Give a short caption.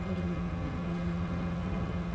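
Steady electrical mains hum over quiet room tone.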